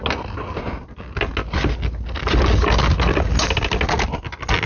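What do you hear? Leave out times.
Metal RV awning arm being worked by hand: irregular scraping and rattling, with sharp clicks as its sliding section is pushed out a notch.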